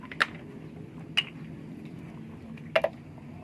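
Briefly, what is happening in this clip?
Scattered short clicks and crackles of people eating by hand off banana leaves and plastic plates, about eight in all, over a steady low background hum.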